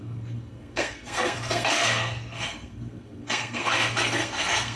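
Kitchen containers and utensils being handled: two short bouts of rustling and clattering, starting about a second in and again about three and a half seconds in, over a steady low hum.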